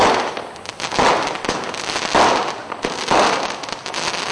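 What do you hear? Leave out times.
Astra Deadly Scorpions 50-shot fireworks cake firing continuously.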